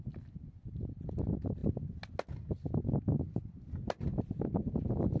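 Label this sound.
pickaxe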